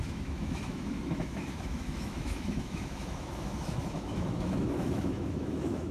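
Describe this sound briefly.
Inside a ScotRail HST's Mark 3 coach running at speed: a steady rumble of wheels on the rails, with scattered light clicks from the track.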